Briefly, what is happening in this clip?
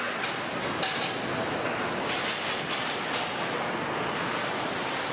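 Steady clattering machinery noise of a car assembly line's body shop.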